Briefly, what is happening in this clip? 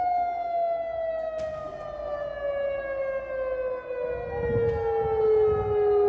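Outdoor tsunami warning siren wailing.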